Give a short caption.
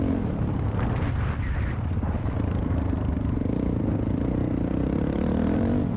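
Dirt bike engine running under load, revving up and down again and again with the throttle as the bike is ridden along a dirt trail, heard from on board.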